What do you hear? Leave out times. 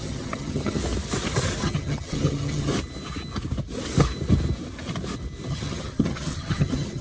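Rustling and scraping of a faux-leather car seat cover being fitted over a front seat, with a few soft thumps.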